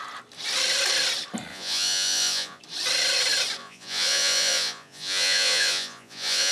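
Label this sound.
scanner motor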